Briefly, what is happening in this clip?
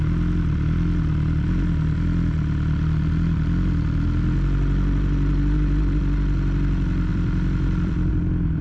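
BMW S 1000 R's inline-four engine running steadily at an even pace while riding, its pitch holding nearly constant.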